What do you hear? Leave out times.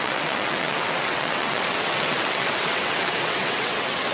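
Steady rushing water of a mountain stream.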